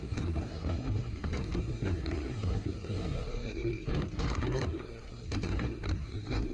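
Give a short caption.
Mountain bike tyres rumbling over plywood ramps and rollers at speed, with frequent knocks and rattles from the bike as it hits the transitions.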